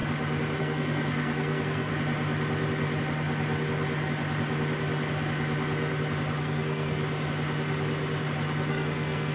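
1972 Weiler Matador SV lathe running steadily at 600 rpm, a constant even-pitched hum of its motor and gearing, while a carbide insert takes a light oiled facing cut fed slowly by hand.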